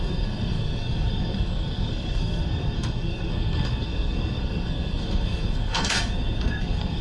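Wooden closet door being handled and opened, with a few light knocks and a sharp double click about six seconds in, over a steady low hum of cabin air conditioning.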